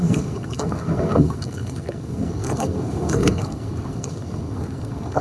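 Water splashing around a small fishing boat: a few irregular splashes and knocks over a low, steady background rumble.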